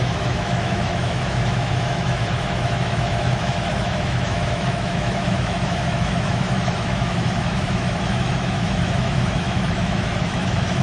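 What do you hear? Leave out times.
Steady low mechanical hum that does not change, with a faint higher tone running through it.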